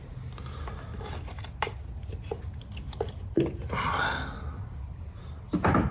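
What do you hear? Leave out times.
Small clicks, knocks and scrapes of hands and a socket on an extension working on the engine's ignition coil packs, seating a coil pack and handling its bolt. The clicks come scattered and irregular.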